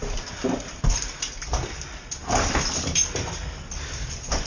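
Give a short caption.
Boots and hands clambering over loose rock: irregular knocks, scuffs and scrapes.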